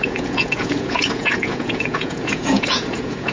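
A cat licking and chewing a lickable paste treat squeezed from a tube: faint, irregular small clicks of tongue and teeth.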